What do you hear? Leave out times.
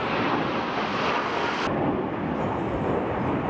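Jet noise from Blue Angels F/A-18 Super Hornets, twin General Electric F414 turbofans, passing in formation.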